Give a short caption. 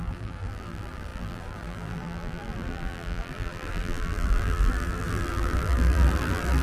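Road traffic passing on a city street.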